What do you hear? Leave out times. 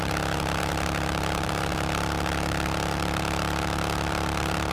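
Harley-Davidson Twin Cam V-twin engine and exhaust heard from the rider's seat at highway speed.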